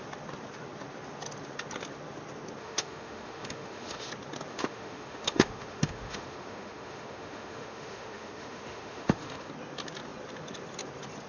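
Scattered sharp metal clinks and knocks as a sheet-metal car grille shell is handled and shifted on the bench, the loudest about halfway through, over a steady background hiss.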